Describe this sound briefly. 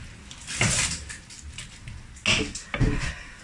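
Wooden spoon stirring a thick mince-and-vegetable sauce in a large pan: irregular wet clicks and knocks of the spoon against the pan and food, with quiet gaps between them.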